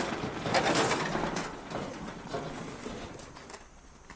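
John Deere lawn tractor being pushed down a trailer ramp: its tyres roll and scrape over the wooden deck and steel ramp. The noise is loudest in the first two seconds, then fades.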